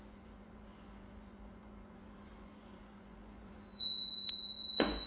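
Pump motor running with a steady hum, then about four seconds in the pump controller's alarm buzzer sounds a loud, steady high-pitched tone as the panel trips on reversed phase sequence. A sharp click follows about a second later.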